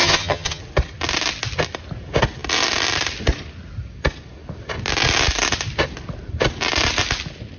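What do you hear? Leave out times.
Hand-held Roman candle firing a series of about ten shots, each a short loud hiss, with sharp firework pops in between.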